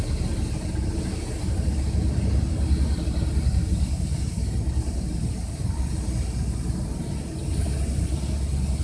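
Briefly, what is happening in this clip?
Helicopters running on and over a helipad: a steady low rumble of rotors and turbine engines.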